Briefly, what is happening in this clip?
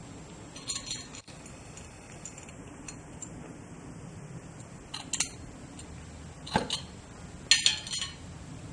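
Oxy-acetylene cutting torch: a few sharp metallic clicks and clinks as the torch and its fittings are handled.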